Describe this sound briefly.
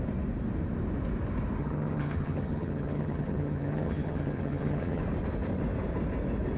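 Freight cars of a long train rolling past on the rails: a steady, loud rumble of steel wheels on track.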